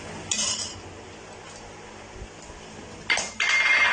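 A perforated metal skimmer scrapes against a metal kadai while stirring raisins and nuts in ghee. The louder scrape, with a faint metallic ring, comes near the end. About half a second in there is a brief soft rustle as the raisins are tipped into the pan.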